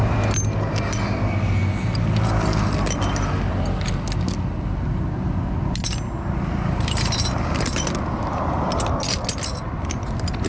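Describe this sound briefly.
Small metal parts clinking and rattling as hands sort through a pile of them.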